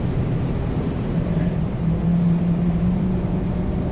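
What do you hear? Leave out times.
Caterpillar C13 diesel engine of a NABI 40-SFW transit bus, heard from the rear seats inside the bus as it drives.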